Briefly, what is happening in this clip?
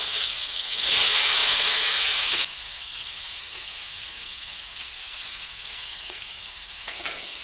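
Pieces of silver cup fish frying in hot oil in a metal kadai, with a steady sizzling hiss whose loudness jumps up and down abruptly a few times.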